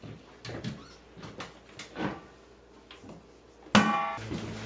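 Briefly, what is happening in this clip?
Scattered knocks and clatters of household objects being handled and set down while surfaces are wiped clean.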